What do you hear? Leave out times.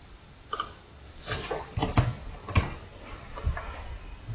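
Computer keyboard keys tapped in short runs, with a few mouse clicks, as a login number and password are typed in.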